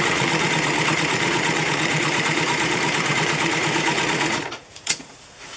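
Juki LU-562 walking-foot industrial lockstitch sewing machine running at speed, stitching a test seam through folded denim with a fast, even rhythm. It stops abruptly about four and a half seconds in, and a couple of sharp clicks follow.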